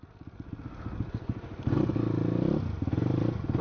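Motorcycle engine running at low revs, with a louder stretch of revs lasting under a second about two seconds in, then settling back.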